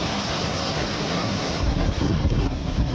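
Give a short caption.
Floodwater of a swollen, muddy river rushing and churning, a steady dense noise of turbulent water that changes abruptly at several cuts between shots.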